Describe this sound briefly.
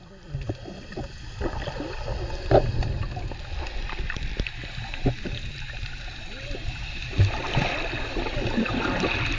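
Water heard from underwater.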